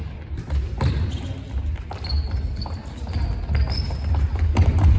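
A soccer ball being kicked and bouncing on a wooden gym floor, with repeated sharp thuds. Short high squeaks of shoes on the floor come in from about halfway through.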